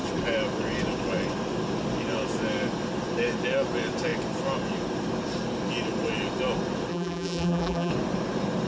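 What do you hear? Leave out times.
Steady drone of a truck's engine and road noise heard inside the cab while driving at highway speed.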